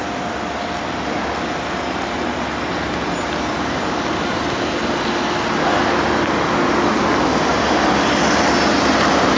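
Road traffic running steadily with a low engine hum, growing gradually louder.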